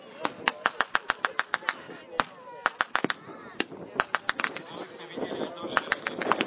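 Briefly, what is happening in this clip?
Blank-fire gunfire from a First World War battle reenactment: scattered rifle shots mixed with rapid strings of shots, going on continuously with short lulls.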